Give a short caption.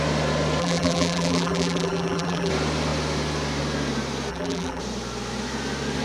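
TYM T474 compact tractor's diesel engine running steadily under load while pulling a land plane through dirt. The engine note shifts in pitch a few times.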